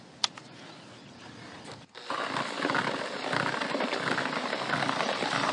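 Hands mixing groundbait that has just been moistened with water and activator, a dense gritty rustling of damp crumbs that starts about two seconds in. Before it there is a quieter stretch with a single click. This is the first wetting of the mix.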